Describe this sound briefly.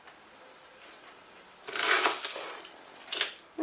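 Kitchen knife cutting a raw onion on a wooden cutting board.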